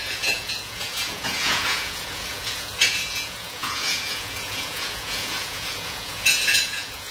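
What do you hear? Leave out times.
Cooked clams being spooned from a pan onto a plate.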